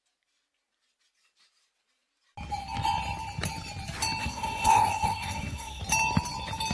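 Silence for about three seconds, then a sudden start of steadily jangling neck bells on pack animals, with scattered sharp clicks.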